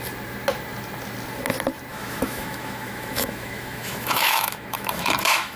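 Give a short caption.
Steel ball bearings rolling and rattling in a small plastic tub as it is handled and tilted. There are a few light clicks first.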